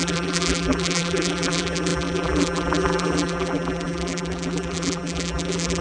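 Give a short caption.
Ocean surf: waves breaking and washing ashore in a continuous rush, swelling louder several times as larger waves come in.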